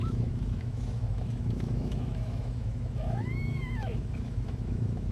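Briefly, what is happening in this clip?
Newborn kittens mewing.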